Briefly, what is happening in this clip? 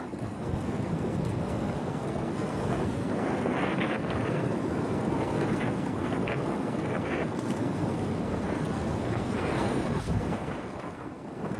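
Strong wind rumbling on the microphone over rough sea, with waves washing and splashing against the raft.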